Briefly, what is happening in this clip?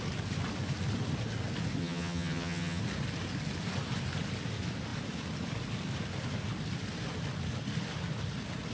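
Churned water rushing and splashing alongside a moving boat's hull: a steady, dense hiss of spray and foam.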